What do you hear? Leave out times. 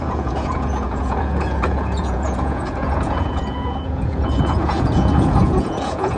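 Diesel engine of a tracked earthmover working as it levels soil, with squeaks and clanks from the machine.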